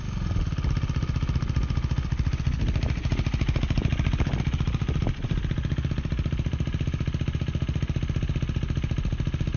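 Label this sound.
motorcycle engine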